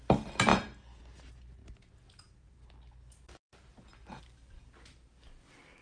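Two sharp clinks of utensils against dishes, about half a second apart near the start, then faint scattered clicks of kitchenware being handled.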